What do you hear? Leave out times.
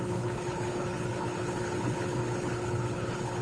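Wood lathe spinning a pen blank while a hand-held turning tool cuts it, giving an uneven hissing cutting noise in strokes over the machine's steady hum.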